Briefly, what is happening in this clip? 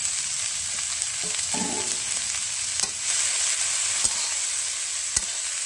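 Chopped amaranth greens (data shaag) and green chillies sizzling in hot mustard oil in a kadai as they are stirred.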